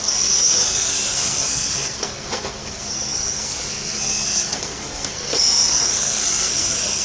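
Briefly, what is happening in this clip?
Radio-controlled dirt oval late model car with a 17.5-turn brushless electric motor, lapping the track.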